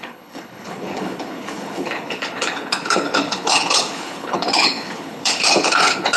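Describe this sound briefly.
Glass and ceramic bowls clinking and rattling against each other as they are moved in a kitchen drawer. Two separate knocks come first.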